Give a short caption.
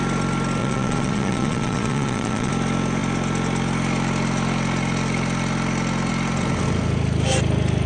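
1986 Wheel Horse 417A garden tractor's Kohler engine running.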